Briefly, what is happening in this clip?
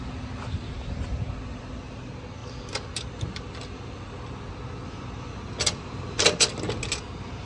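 Keys jangling in short, irregular bursts as someone walks along a semi-trailer, over a steady low engine hum from an idling truck.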